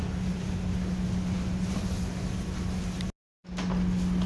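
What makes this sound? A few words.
hum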